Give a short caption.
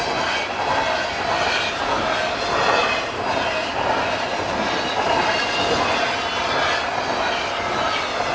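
Double-stack intermodal freight train rolling past close by: wheels running on the rails with a steady rumble, repeated clacking over rail joints, and a steady ringing tone from the wheels.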